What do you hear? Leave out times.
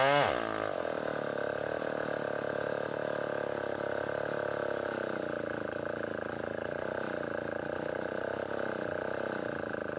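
Two-stroke chainsaw cutting a squared ulin (Bornean ironwood) log.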